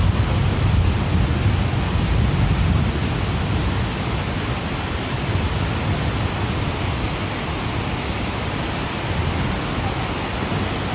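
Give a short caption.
Heavy rain pouring down onto a street in a dense, steady hiss.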